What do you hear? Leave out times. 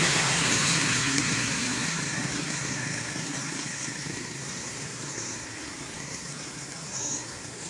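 A motor vehicle passing by.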